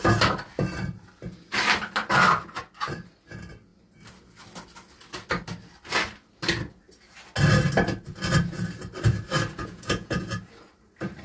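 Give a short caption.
Irregular knocks, clatters and scraping of objects being handled in a small room, coming in bunches with quiet gaps between.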